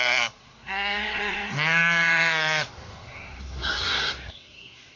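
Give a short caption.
A flock of sheep bleating.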